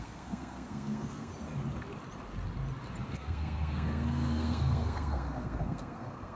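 Wind rumbling on the microphone of a moving e-bike in a sandstorm, with a car's engine and tyres swelling louder as it passes close by from about halfway through, then fading.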